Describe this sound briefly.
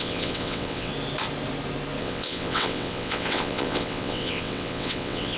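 Irregular light clicks and taps of a hand tool working the metal screw terminals of an electrical breaker panel as they are loosened, over a steady low hum.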